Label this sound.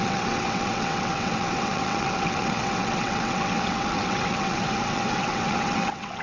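water pump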